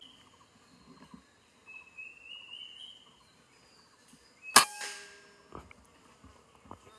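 A single sharp shot from a PCP air rifle about four seconds in, the one loud sound, after a faint click and a short rising whistle; a few small clicks follow.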